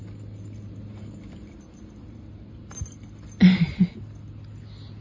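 Light metallic clinking and jingling from a metal link bracelet and rings as a hand moves among a Persian kitten's ribbon toys, with small clicks and rustles. There is a short vocal sound about three and a half seconds in.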